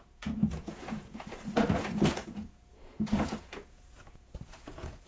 Walking on slightly crunchy road